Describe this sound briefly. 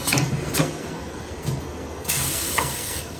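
Automatic air fryer paper liner forming machine running.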